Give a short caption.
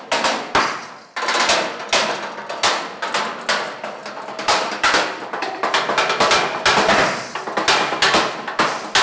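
Improvised drumming with wooden sticks on the bare metal tube frame of a camper body: fast, rhythmic strikes on the metal tubes.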